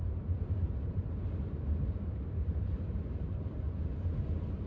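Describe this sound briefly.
Steady low rumble of road and engine noise inside the cabin of a 2018 Dodge Grand Caravan minivan cruising on a highway.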